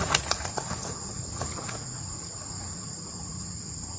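Insects droning steadily at a high pitch, with a quick run of sharp clicks and knocks in the first second.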